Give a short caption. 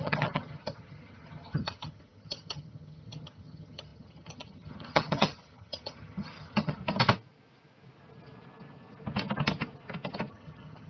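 Typing on a computer keyboard in short bursts of keystrokes.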